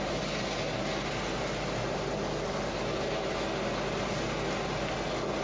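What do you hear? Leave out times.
Recorded sea surf accompanying a projected film of breaking waves.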